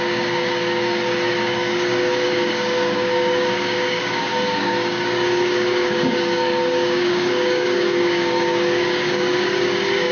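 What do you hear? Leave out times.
Upright vacuum cleaner running steadily while it is pushed over carpet: a constant motor hum with two steady tones under a broad whoosh.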